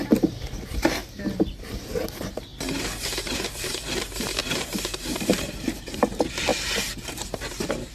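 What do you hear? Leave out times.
A long thin wooden rolling pin rolling and knocking against a round wooden board as flatbread dough is rolled out thin, with irregular taps and a few sharper clacks.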